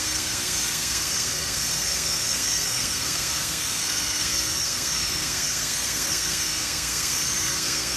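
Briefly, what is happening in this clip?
Angle grinder grinding down welds on steel plate: a steady high whine over a rough grinding hiss, the whine's pitch wavering slightly. Two short sharp clanks sound late on.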